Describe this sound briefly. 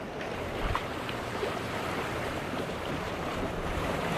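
Outboard motors droning steadily under the rush of choppy surf, with wind gusting on the microphone.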